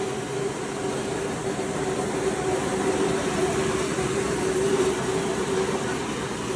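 Small electric rice milling machine running steadily: an even motor hum with overtones over a dense hiss.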